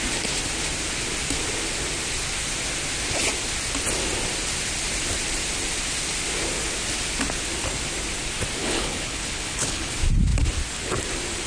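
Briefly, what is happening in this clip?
Footsteps and rustling through dry leaves, twigs and pine needles on a forest floor, over a steady hiss.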